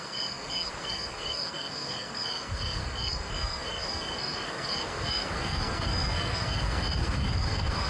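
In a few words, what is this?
cricket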